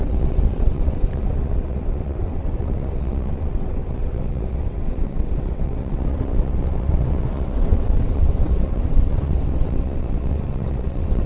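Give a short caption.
Yamaha Tracer 9 GT's three-cylinder engine holding a steady note at cruising speed, under a steady rush of wind on the microphone.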